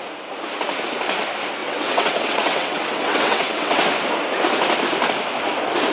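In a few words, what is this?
freight train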